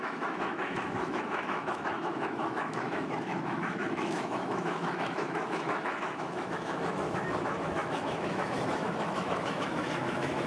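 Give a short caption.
Steam-hauled freight train of boxcars rolling past, its wheels clicking over the rail joints.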